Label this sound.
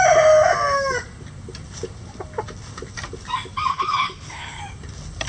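rooster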